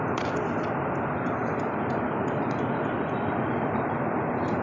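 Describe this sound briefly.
Rocks and pebbles clicking and knocking together as a hand moves among them: a few scattered sharp clicks.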